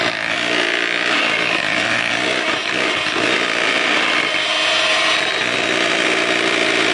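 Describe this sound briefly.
Electric hand mixer running steadily, its twin wire beaters whipping thick cream frosting in a bowl.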